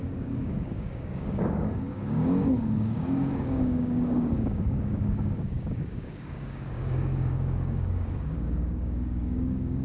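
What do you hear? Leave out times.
Personal watercraft (jet ski) engine running under the rider, with water rushing past and wind on the microphone.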